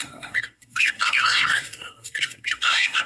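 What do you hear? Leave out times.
A pair of lutino cockatiels mating, giving a rapid string of short, squeaky chirps.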